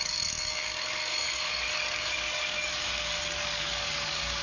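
Angle grinder cutting steel at a steady, even speed, with a constant whine over the grinding hiss. It is cutting away the mushroomed, hammered threads on top of a seized ball joint stud so the stud can be driven out of the spindle.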